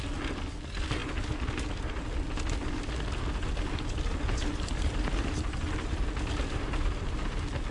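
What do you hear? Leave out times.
Mountain bike rolling fast down a hard-packed dirt trail, heard from a camera on the rider. Wind buffets the microphone with a steady low rumble under the tyre noise, and frequent short knocks and rattles come as the bike goes over bumps.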